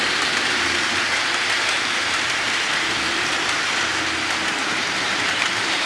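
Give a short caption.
HO scale model freight cars rolling along the track, their wheels making a steady rushing hiss.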